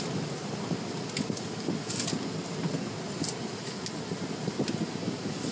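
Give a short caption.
Automatic car wash heard from inside the car: water spray and soap rushing and pattering on the windshield and body, with scattered sharp ticks of droplets on the glass. In the last moment it grows louder and rougher as the wash brushes sweep over the windshield.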